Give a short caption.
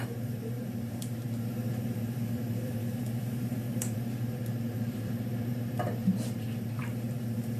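Metal kitchenware clinking now and then as a stainless steel pot, its lid and a draining tray are handled at a sink.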